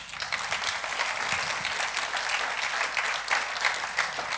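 Audience applauding: many hands clapping, starting all at once and holding steady.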